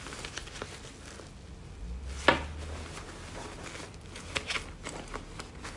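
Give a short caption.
Quilted nylon bags handled at close range: the fabric rustles and zippers are pulled open and shut in short, irregular strokes.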